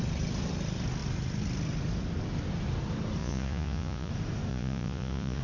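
Steady ride noise from a Honda Click 150i scooter moving through traffic on a wet road: a low rumble of wind on the camera's microphone, with the scooter's engine and tyre noise beneath it.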